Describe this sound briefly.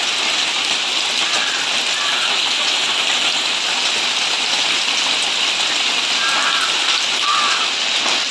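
Steady rain falling on trees and foliage: an even hiss of rainfall with an occasional louder drop hit.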